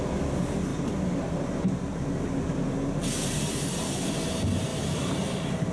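Steady low rumble of a Volzhanin-5270 city bus running, heard from inside. About halfway through, a sharp hiss of released compressed air starts suddenly and fades out over a couple of seconds.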